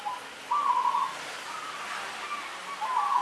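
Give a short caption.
Zebra dove (perkutut) singing.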